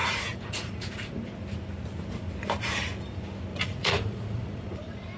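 Chef's knife slicing Chinese dried sausage on a wooden cutting board: a handful of irregular knocks of the blade on the board, the loudest about four seconds in.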